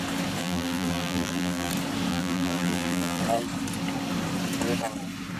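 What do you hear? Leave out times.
Steady low machine hum under a noisy outdoor hiss, with a few brief distant voices.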